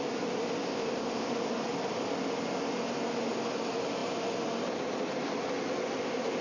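Automatic car wash's overhead drying blowers running at full speed: a steady rush of air with a constant hum.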